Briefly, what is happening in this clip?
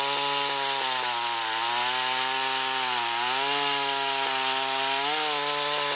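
Zid Taiga 214 two-stroke chainsaw revving.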